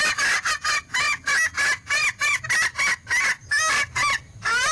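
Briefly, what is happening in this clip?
Female junglefowl ('bekikuk') lure call.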